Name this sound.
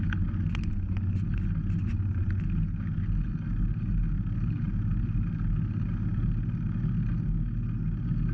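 wind noise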